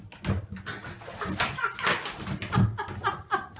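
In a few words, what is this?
dog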